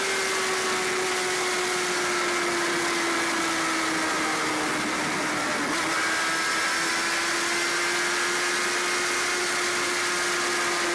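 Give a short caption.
A vehicle engine running at high, nearly steady revs over a loud rushing hiss.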